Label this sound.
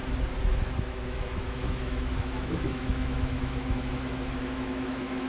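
fan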